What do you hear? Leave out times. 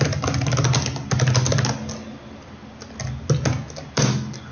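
Typing on a computer keyboard.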